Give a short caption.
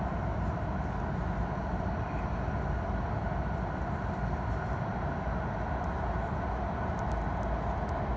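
Cabin noise of a Hokkaido Shinkansen train running at speed.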